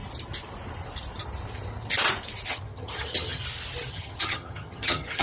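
Hand tools clinking and tapping against a mini bike's metal frame as it is worked on: a scattering of sharp metallic clicks, the loudest about one and a half seconds in.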